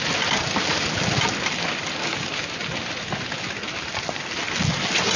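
Footsteps on dry dirt and loose stones, a few sharper crunches standing out over a faint outdoor hiss.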